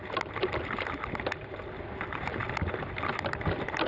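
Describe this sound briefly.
Wind rushing and buffeting over a high-altitude balloon payload's microphone, with constant rattling and knocking of the payload, as it tumbles down after the balloon bursts.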